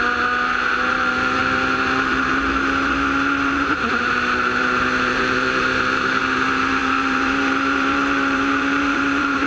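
Wolf GB08 sports prototype's Honda engine at full throttle, its pitch climbing slowly, with two quick upshifts, about three and a half seconds in and near the end, each a brief stutter and a drop in pitch. A steady rush of wind over the open cockpit runs beneath it.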